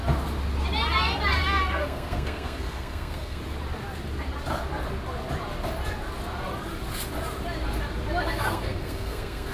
Traditional market, traffic sound